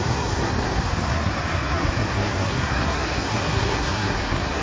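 Steady low rumble with a hiss over it: road noise of a moving vehicle.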